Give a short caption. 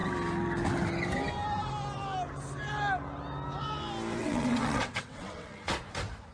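Car engines revving and tyres squealing and skidding, mixed with voices.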